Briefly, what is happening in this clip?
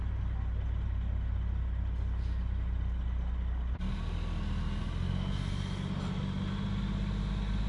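Semi truck's diesel engine running with a steady hum.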